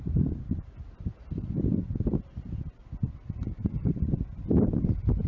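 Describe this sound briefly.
Strong gusting wind of a snowstorm buffeting the microphone.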